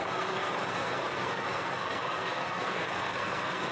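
Alcohol-burning super stock pulling tractor engine idling steadily after a pull.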